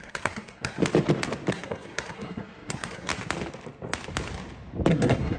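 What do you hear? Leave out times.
Fireworks going off all across a town: a continuous barrage of overlapping bangs and booms.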